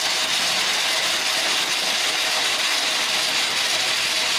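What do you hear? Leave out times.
Steady, unbroken background noise of a busy street market, with indistinct voices of people around the stall.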